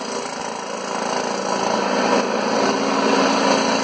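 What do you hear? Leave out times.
Scroll saw running with a steady motor hum and the rasp of its reciprocating blade cutting through MDF board.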